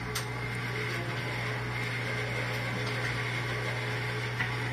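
Motorized cutaway model of a John Deere 531 large-block engine turning over slowly, a steady low mechanical hum that comes in abruptly just after the start.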